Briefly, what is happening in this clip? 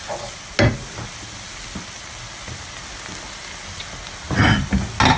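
Scrambled egg frying in a nonstick pan with a steady faint sizzle, while a wooden spatula scrapes and taps the pan.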